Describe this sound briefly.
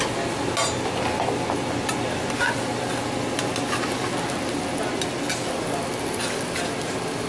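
Metal spatula scraping and clicking against a skillet as pieces of cheese-topped chicken are lifted out, over a steady sizzle from the hot pan.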